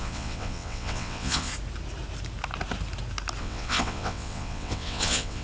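A few scattered, sharp crunches and clicks of quiet movement, the loudest near the end, over a low steady rumble.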